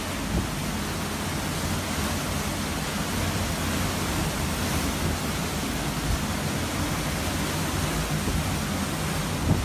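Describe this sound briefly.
Hurricane-force wind with driving rain blowing steadily and swelling in gusts.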